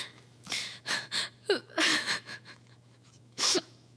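A woman sobbing: a run of short, sharp gasping breaths with a few brief catches of voice between them.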